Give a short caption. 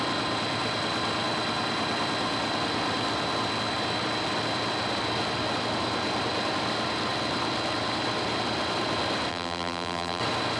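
Helicopter on pontoon floats running steadily: a continuous engine and rotor sound with a high whine that holds one pitch throughout.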